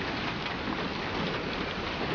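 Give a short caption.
Heavy hailstorm with large hailstones and rain pelting the street and striking parked car bodies: a loud, steady, dense patter of countless small hits.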